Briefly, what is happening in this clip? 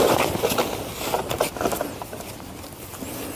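Cloth rustling and small knocks of a bamboo pole as a large fabric banner is handled and tied onto the pole.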